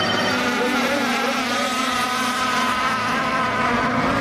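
Several radio-controlled racing catamarans running flat out just after the start, their motors making a high buzz with several wavering pitches at once.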